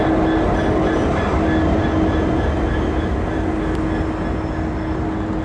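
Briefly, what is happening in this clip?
A convoy of Class 66 and Class 70 diesel locomotives passing slowly along a platform.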